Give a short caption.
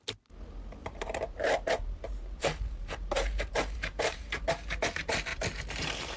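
Hands squishing and kneading slime, with dense sticky crackling and popping clicks.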